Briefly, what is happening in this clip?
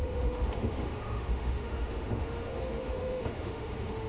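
Odakyu 8000 series electric train running, with the traction motor and SiC-VVVF inverter whine falling slowly in pitch as the train slows, over a low running rumble. Occasional clicks and clacks from the wheels and track.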